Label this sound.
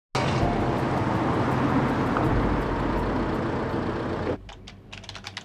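keyboard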